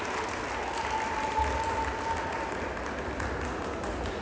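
Audience applauding steadily, the clapping easing off gradually.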